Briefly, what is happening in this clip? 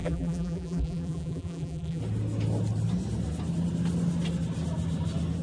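Rasping, rubbing workshop noise of hand work on a bus body, over a low steady hum.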